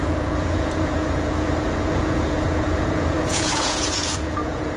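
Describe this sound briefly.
Steady mechanical hum of running machinery.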